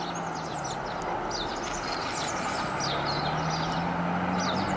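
Outdoor ambience with a steady background hiss, faint high bird chirps scattered throughout, and a faint low hum that rises slightly past the middle.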